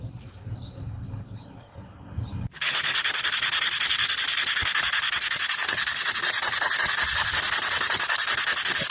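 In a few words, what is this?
sandpaper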